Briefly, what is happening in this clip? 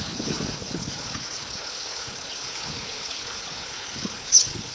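Sand-hauling truck's engine running at low speed as the truck rolls past on a dirt yard, an uneven low rumble.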